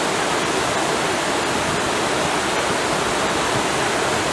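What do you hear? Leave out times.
Steady rush of water: an even noise that does not change or break.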